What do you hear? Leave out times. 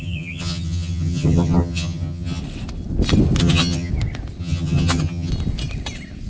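Wind gusting on the microphone, with birds chirping now and then.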